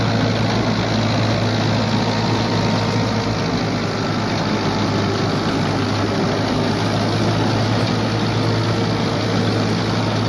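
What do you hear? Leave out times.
Massey Ferguson 165 tractor's diesel engine running steadily under load as it drives a KSA straw reaper cutting wheat stubble, a low pulsing engine note under the reaper's dense, even rush of cutting and chopping.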